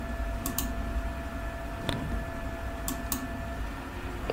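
A few faint, separate computer mouse clicks over near-silent room tone.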